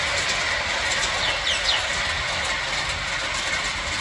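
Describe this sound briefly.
G scale model Amtrak locomotive and passenger cars running along garden railway track, a steady rolling rumble with many sharp clicks of the wheels over the rail joints.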